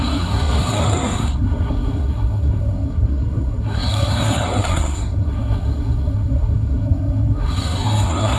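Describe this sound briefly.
A woman snoring in her sleep with her mouth open.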